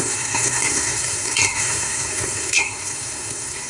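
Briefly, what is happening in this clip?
Minced chicken sizzling in a karahi while a spoon stirs it, with frequent irregular clicks and scrapes of the spoon against the pan.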